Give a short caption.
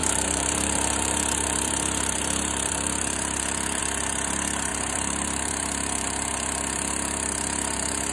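Predator 212cc single-cylinder four-stroke engine on a long-tail mud motor, running steadily at a constant speed, pushing the boat along.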